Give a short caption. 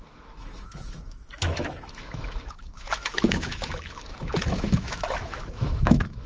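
Water sloshing and splashing around a small fishing boat, with scattered knocks of gear against the hull.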